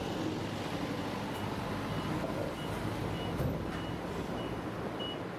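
A vehicle's reversing alarm giving short, high beeps about every half second over the low rumble of engines.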